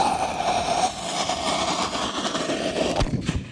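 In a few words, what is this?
firework shell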